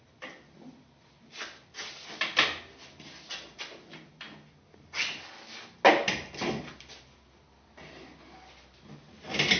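A long metal straightedge knocking and scraping against a brick wall as it is lifted and set upright, in a string of irregular clatters and rubbing sounds, the loudest about halfway through and near the end.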